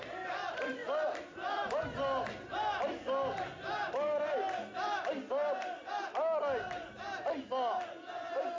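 Mikoshi bearers chanting in unison as they carry and bounce a portable shrine, many voices shouting a short rhythmic call, "essa", over and over.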